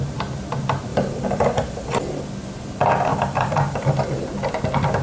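Small metal clicks and light clatter of steel CPU-cooler mounting brackets being handled and set down onto the standoffs around the socket, with one sharper click about two seconds in.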